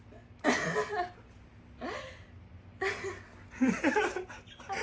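A man and a woman laughing in several separate outbursts, the first and loudest about a second in.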